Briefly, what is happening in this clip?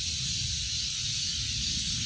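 Cicadas singing.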